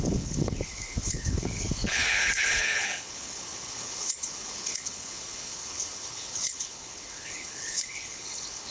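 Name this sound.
sheep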